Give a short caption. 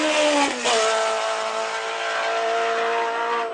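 Matra Murena's four-cylinder engine pulling hard in a hillclimb run, its pitch climbing.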